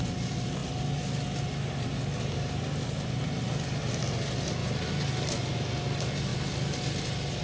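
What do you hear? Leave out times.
A small engine running steadily at an even speed, a constant low hum.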